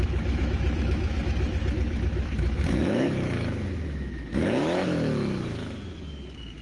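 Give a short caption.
Air-cooled Volkswagen flat-four engine idling steadily.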